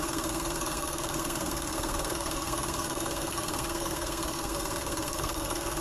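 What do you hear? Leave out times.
Home-movie film projector running, a steady mechanical motor hum that does not change.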